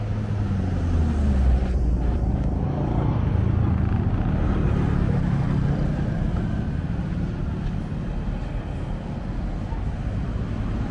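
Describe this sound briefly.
Motor vehicles running and passing close by in street traffic.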